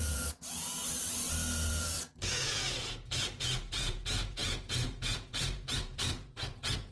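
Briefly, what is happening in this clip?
Electric drill boring into a wooden block.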